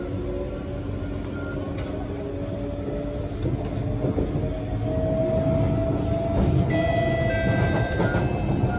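SMRT C151B metro train running and slowing into a station: rumble from the car with several steady electric whining tones from the traction equipment, one climbing gently in pitch in the second half, and a cluster of higher-pitched tones joining near the end.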